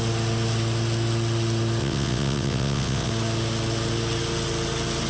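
Zero-turn riding mower engine running steadily with the blades cutting tall wet grass. It gives an even hum that holds its pitch under the load, with no bogging.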